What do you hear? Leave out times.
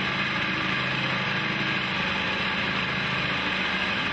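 Construction machinery running.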